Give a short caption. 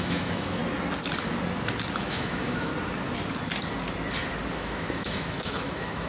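Close-miked eating: chewing with wet mouth clicks and smacks, and soft squishing as fingers mix rice with vegetable chorchori on a steel plate.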